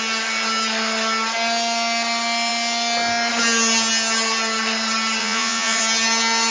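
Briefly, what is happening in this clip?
Electric quarter-sheet palm sander running steadily with its pad pressed on a wooden deck board, sanding off a mill stamp.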